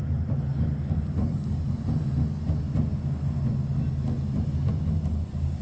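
A row of hand-held bamboo tube fireworks (tezutsu hanabi) spraying fountains of fire and sparks, making a steady, deep rushing noise.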